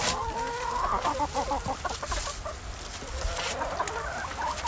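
Flock of hens clucking and calling continuously around the digger, with a few crunching scrapes of a hay fork digging into icy compost.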